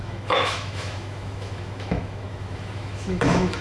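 Kitchenware knocking on a hard stone worktop: a sharp knock about half a second in as the metal soup pan is put down, a duller knock about two seconds in, and a clatter near the end as a spoon is picked up to stir.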